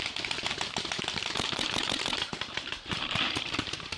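Paintball markers firing rapid strings of shots, sharp pops at about five a second, loudest about one and a half seconds in; after about two and a half seconds the popping turns quieter.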